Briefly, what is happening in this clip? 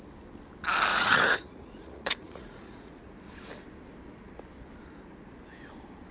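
A cast with a baitcasting rod.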